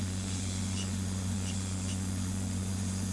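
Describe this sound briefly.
Airbrush hissing as it sprays paint.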